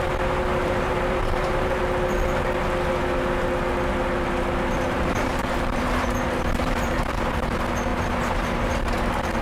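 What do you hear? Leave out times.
Scania N230UD double-decker bus heard from inside while under way: the engine and driveline run steadily, with a hum of several held tones over road and tyre rumble.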